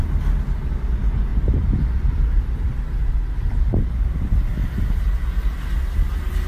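Low, steady rumble of a car driving, heard from inside the cabin: road and engine noise, with a couple of faint bumps.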